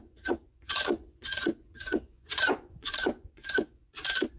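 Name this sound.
sugarcane scraper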